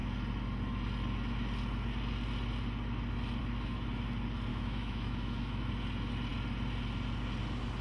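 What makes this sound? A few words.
car engine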